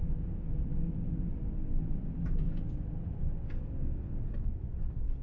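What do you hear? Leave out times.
Camper van engine and tyres running at low speed, a steady low rumble heard from inside the cab.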